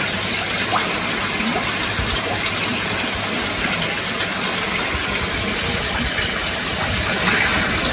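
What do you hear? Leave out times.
Garden koi pond water trickling and splashing steadily.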